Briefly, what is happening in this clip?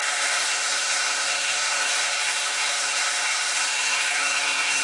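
Air-fed spray gun hissing steadily as it sprays finish onto a wooden door, over a steady pitched machine hum.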